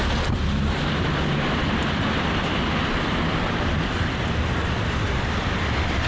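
Street traffic noise: cars running along the road, with a low rumble early on that eases off, and wind rumbling on the microphone. A single sharp knock comes about half a second in.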